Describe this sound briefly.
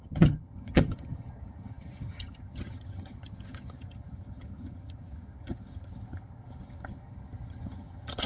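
Clicks, knocks and rattles inside a stopped car, over a low steady hum.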